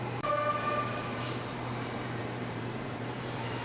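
A short pitched toot, about half a second long and starting about half a second in, over a steady low hum.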